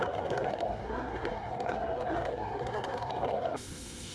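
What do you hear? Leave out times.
Drill press boring through a steel knife tang: a steady cutting noise with scattered clicks.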